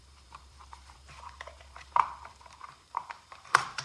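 Plastic clicks and knocks as the knob-held air filter cover is worked loose and lifted off a RedMax edger engine, with a louder snap about two seconds in and a few sharp knocks near the end.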